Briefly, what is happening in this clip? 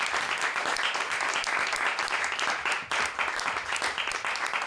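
Audience applauding, with many hand claps, some of them sharp and close by, at a steady level.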